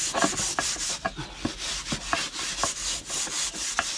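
A scouring pad scrubbing the soot-blackened outside of a metal pan with bar soap: quick back-and-forth scraping strokes, about three a second.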